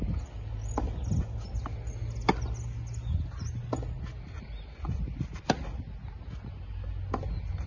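Tennis racquets striking the ball in a baseline rally: a sharp pop about every second and a half, louder hits and softer ones taking turns, over a low rumble.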